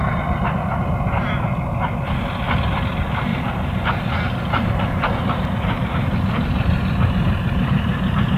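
Distant rumble of a Y class diesel-electric locomotive's six-cylinder EMD 645-E engine as the loco approaches, low and steady and growing slowly louder.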